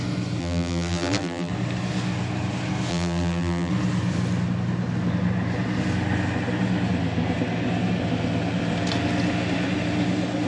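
An engine running steadily: a low hum that holds one pitch throughout.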